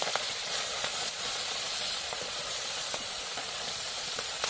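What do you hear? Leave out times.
Small chanda fish frying in hot mustard oil in an aluminium kadai: a loud sizzle that starts the moment the fish go in, with a metal spatula now and then scraping as they are stirred.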